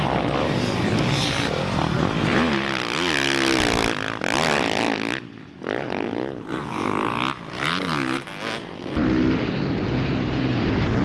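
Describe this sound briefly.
Motocross dirt bike engines racing, revving up and down in pitch as the riders work the throttle through jumps and turns. For much of it a single bike is heard close up from on board, its engine note rising and falling over and over.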